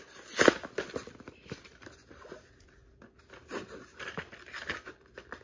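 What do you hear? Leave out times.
Hands tearing and crinkling packaging while unboxing.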